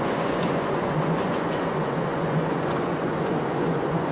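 Steady rush and rumble of a train running on the tracks, with a few faint clicks.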